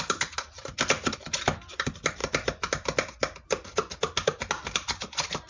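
Bone folder rubbing quickly back and forth on the inside of a small cardboard box, pressing the glued panels flat: a fast run of short scraping clicks, several a second.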